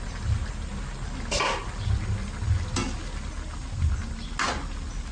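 Vegetables sizzling in a hot metal wok while a metal spoon stirs them, with three sharp clanks of the spoon against the pan about a second and a half apart.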